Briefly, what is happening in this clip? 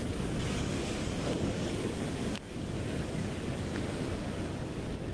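Ocean surf and wind buffeting the microphone.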